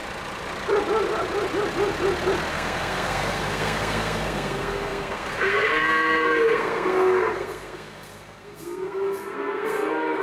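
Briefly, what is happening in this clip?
Cattle mooing, a string of separate calls from several cows, some overlapping.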